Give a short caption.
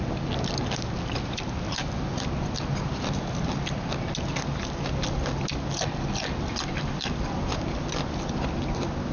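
Close-up mouth sounds of a person chewing and biting into pork ribs and raw vegetables, with irregular crisp crunches and wet clicks scattered throughout.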